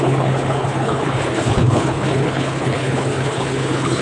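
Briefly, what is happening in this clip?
Thattai (flat rice-flour discs) deep-frying in hot oil in an aluminium kadai: a steady sizzling and bubbling, broken by an odd click.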